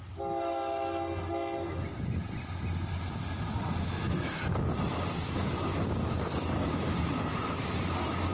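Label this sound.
diesel train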